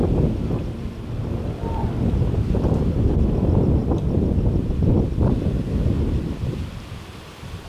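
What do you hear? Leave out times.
Heavy wind gusting against the microphone.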